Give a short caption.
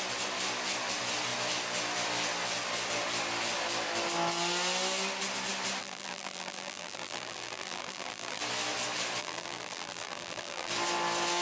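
Rebuilt 1960s DKW 1000cc three-cylinder two-stroke race engine running on a test dyno.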